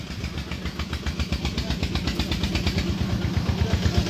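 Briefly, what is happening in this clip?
A small engine running with a rapid, even beat, growing steadily louder.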